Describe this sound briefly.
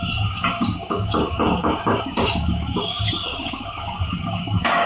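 Jaggery melting in ghee in a non-stick pan, faintly sizzling and crackling with irregular small pops, while a spatula stirs it.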